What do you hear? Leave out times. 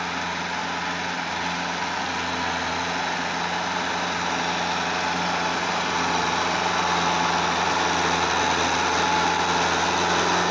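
Kubota tractor's diesel engine running steadily under load while working a rotary tiller.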